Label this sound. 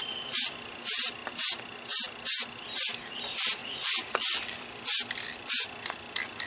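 spray can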